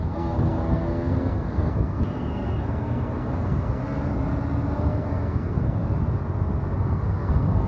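Motorcycle riding along in city traffic: its engine running at road speed under heavy wind rumble on the microphone, with the engines of other motorbikes nearby.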